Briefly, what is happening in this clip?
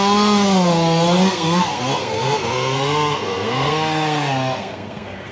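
Chainsaw engine running steadily at idle.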